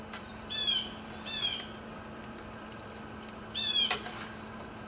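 A bird calling: three short squawks, each dropping in pitch, over a steady low hum.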